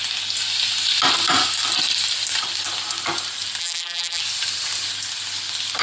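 Cumin seeds and chopped garlic sizzling in hot oil in a stainless steel kadhai, a steady frying hiss. A few sharp knocks come about a second in and again near the end.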